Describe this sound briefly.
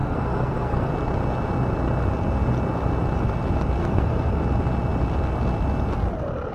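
Onboard sound of the Multiplex FunCub RC plane's electric motor and propeller: a steady whine over rough vibration noise while taxiing.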